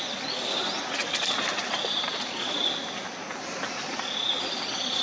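Forest ambience: high-pitched chirping repeated in short phrases about every half second over a steady background hiss, with a few faint clicks about half a second in.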